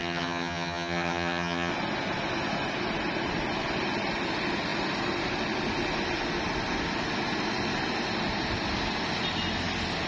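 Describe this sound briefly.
Heavy diesel truck engine running steadily as a loaded Hino truck passes close by.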